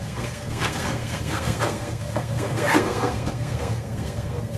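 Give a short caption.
People handling clothing and gear: irregular rustling and scraping with zipper-like pulls, over a steady low hum.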